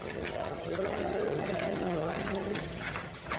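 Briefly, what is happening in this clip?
Indistinct voices of people talking throughout, with the scuffing footsteps of several people walking on a dirt lane.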